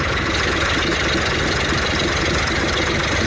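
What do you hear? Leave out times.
Two Swaraj tractors' diesel engines, a Swaraj 855 and a Swaraj 744 XT, running steadily as the hitched tractors pull against each other in a tug-of-war. The sound is a loud, continuous, even engine run with a deep hum.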